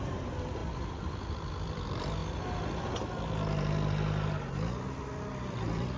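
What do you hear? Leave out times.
Diesel dump truck engine running, with its pitch rising and falling, as the tipper bed is raised and the load of soil and rocks slides out.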